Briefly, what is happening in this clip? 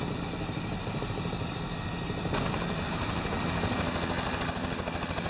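Helicopter running steadily, with a fast low beat from the rotor blades under a steady high whine.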